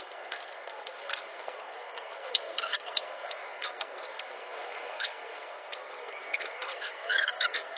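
Scattered sharp clicks and small squeaks from hands working the plastic brake master cylinder reservoir of a Holden VK Commodore loose to pull it off, with quick runs of clicks near the end.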